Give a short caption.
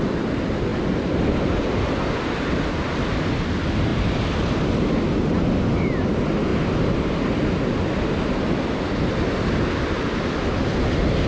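Ocean surf breaking and washing up a sandy beach: a steady wash of wave noise with no single crash standing out. Wind rumbles on the microphone underneath.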